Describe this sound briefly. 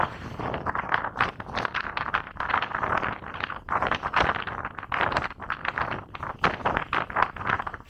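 Footsteps of a person walking, a run of irregular short steps.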